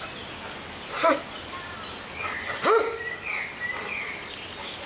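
Dog barking twice: one short bark about a second in and a louder one near three seconds. Faint bird chirps in the background.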